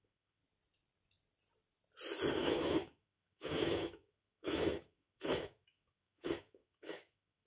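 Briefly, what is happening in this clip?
Slurping of Chicken Ramen soupless aburasoba cup noodles.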